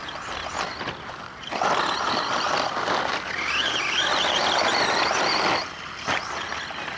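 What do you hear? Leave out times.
Electric radio-controlled truck driving on a dirt track: its motor whine rises and falls in pitch with the tyres scrabbling on dirt, loudest in three passes. A few sharp knocks stand out.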